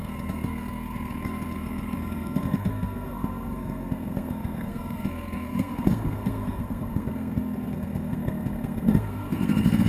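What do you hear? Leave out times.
Dirt bike engine running while being ridden.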